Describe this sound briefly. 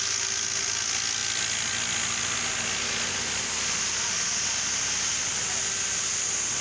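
Tractor engine running steadily while driving a corn thresher, together with a dense, steady rushing hiss from the threshing machinery.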